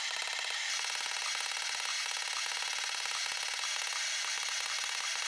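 Hand hammer striking a glowing steel-cable billet on an anvil in a rapid run of ringing blows, several a second: forge welding the strands of a cable Damascus billet together.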